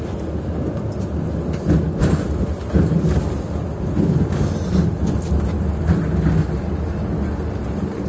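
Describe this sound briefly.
Coach engine and road noise heard from inside the cab while driving at speed: a steady low drone, with voices faintly under it.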